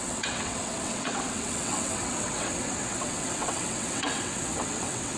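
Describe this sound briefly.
Electric pipe and bar threading machine running while its die head cuts threads on a steel rod: a steady machine noise with a few sharp metallic clicks.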